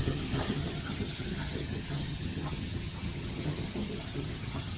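C38-class streamlined steam locomotive 3801 rolling past at close range: a low rumble under a steady hiss of steam, with a few faint wheel clicks. It grows slightly fainter as the engine moves on and the tender and carriages follow.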